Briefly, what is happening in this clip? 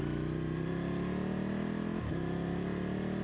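Motorcycle engine accelerating hard through the gears.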